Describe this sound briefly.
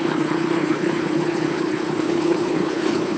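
Steady engine hum that slowly fades, over a background hiss.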